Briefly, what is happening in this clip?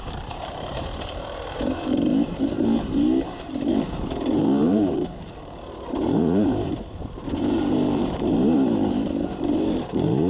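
Beta Xtrainer two-stroke enduro motorcycle engine under hard riding, its pitch climbing and falling again and again as the throttle is opened and shut, with a few brief dips where it drops off.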